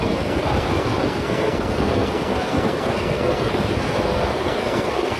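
Motorcycle engine running at road speed, mixed with a steady rush of wind buffeting the microphone.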